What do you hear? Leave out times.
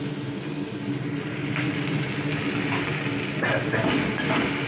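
Khukhdi mushrooms frying in oil in a steel kadai, sizzling, while a steel ladle stirs and scrapes the pan.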